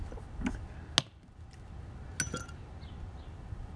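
Hard lumps of bituminous coal clinking as they are handled and knocked with a small hatchet on a wooden chopping block. There are a few sharp clinks: the sharpest comes about a second in, and a close pair with a brief ring comes past the middle.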